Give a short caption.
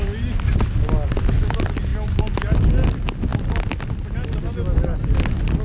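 Wind rumbling on the microphone over the chatter of a group of people talking as they walk.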